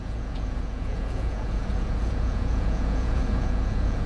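Steady deep rumble of a coach bus under way, heard from inside the passenger cabin.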